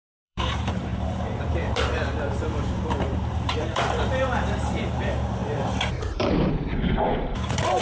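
Skateboard on asphalt: a rolling rumble under sharp clacks of the board popping and landing about 1.5 and 3.5 seconds in, then a louder jumble of knocks and thuds near the end as the rider falls on the pavement and the board clatters away.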